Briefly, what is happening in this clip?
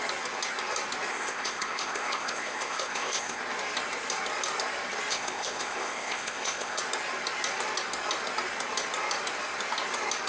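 KitchenAid KSMC895ER commercial stand mixer running steadily on speed 2, its dough hook kneading stiff, still-dry pizza dough in the steel bowl. A constant motor-and-gear whir is dotted with many quick little ticks and knocks.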